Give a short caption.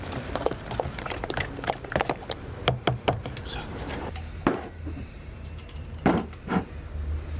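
A metal spoon stirring thick batter in a plastic tub.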